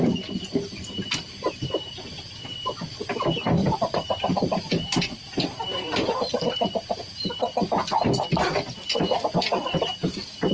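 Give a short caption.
Domestic chickens clucking as they feed, with scattered sharp taps of beaks pecking grain from a woven basket. A faint high chirp repeats evenly in the background.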